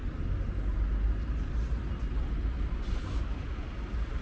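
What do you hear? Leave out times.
Street ambience of road traffic: a continuous low rumble of vehicles with a wash of background noise.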